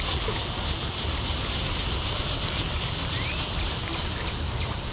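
Round baitcasting reel (Abu Garcia Ambassadeur 6500 C3) being wound in by hand after a missed bite, a soft whir with fine clicking, over a steady low wind rumble on the microphone. Birds chirp now and then with short, high, falling notes.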